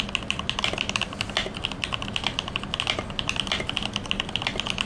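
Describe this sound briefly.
Fast typing on a Stacked TKL layered-acrylic mechanical keyboard with lubed Gateron Milky Yellow switches: a rapid, continuous run of keystroke clacks that the builder calls deep and thocky.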